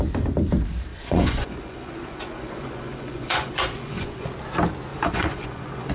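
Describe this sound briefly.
Handling noise of objects being moved: two dull bumps.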